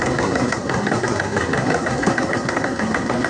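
Drott 100 loader's International BD-264 diesel engine running cold just after a cold start, still warming up. It makes a steady clatter of about eight knocks a second.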